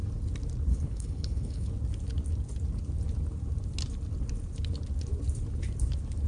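Birch logs burning in a fireplace: a steady low rumble of the flames with irregular sharp crackles and pops.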